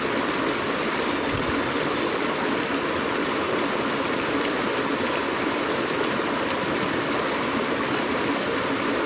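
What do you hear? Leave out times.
Steady rushing of a flowing stream, with no distinct events.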